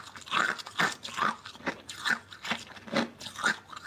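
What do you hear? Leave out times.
Freezer frost being bitten and chewed close to the microphone: fast runs of crisp, crackling crunches, broken by a few short pauses.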